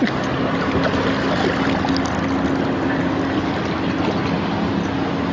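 A boat motor hums steadily at one low pitch over a constant wash of wind and water noise, with a couple of knocks just at the start.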